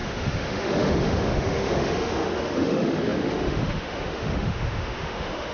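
Ocean surf breaking and washing through gaps between shoreline boulders, swelling about half a second in and then easing off, with wind buffeting the microphone.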